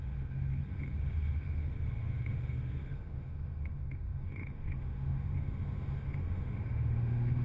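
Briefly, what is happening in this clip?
Toyota Land Cruiser HDJ80's turbodiesel straight-six and exhaust, driven hard, with road and wind noise, picked up by a camera on the bumper just above the road.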